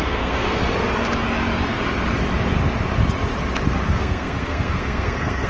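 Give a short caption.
Steady low rumble of the harbour tug's diesel engines, with wind buffeting the microphone.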